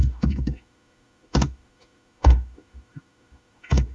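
A handful of separate computer keyboard keystrokes, irregularly spaced, as a word of code is typed out.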